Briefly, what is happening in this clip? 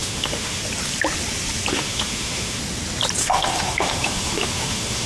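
Water drops dripping off wet leaves: irregular, unevenly spaced plinks at different pitches over a faint steady hiss.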